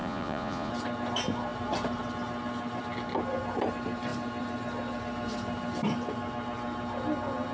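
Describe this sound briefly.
Steady low electrical hum, with several sharp light clicks and taps scattered over it, a few close together early on and single ones later.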